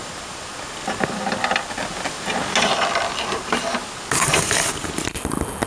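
Close handling noise: a run of small clicks, taps and rustles from hands or a tool working on the opened VCR mechanism, with one sharp click about two and a half seconds in and the loudest cluster of clicks a little later.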